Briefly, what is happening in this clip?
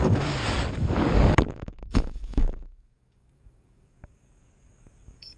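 Wind rushing on an FPV hexacopter's onboard camera microphone as it dives.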